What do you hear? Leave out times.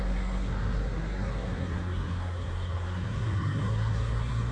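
Case IH 75JXM tractor's diesel engine running steadily under load, pulling a loaded earth scraper through soil.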